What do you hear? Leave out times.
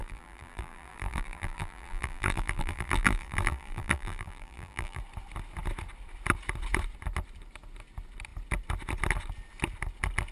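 Mountain bike riding down a dirt trail: tyres rumbling and crunching over the ground, with the bike's frame and parts rattling and clattering over bumps.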